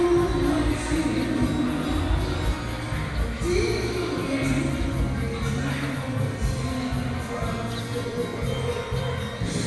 Daniao, Dawu Township, 大武鄉大鳥 - Karaoke
Aboriginal tribal entrance, Holidays many residents return to the tribe, birds sound, Karaoke, traffic sound